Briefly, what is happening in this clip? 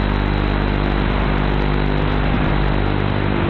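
FPV racing quadcopter's brushless motors picked up by the onboard camera's microphone, loud and continuous, with brief dips several times as the throttle is cut.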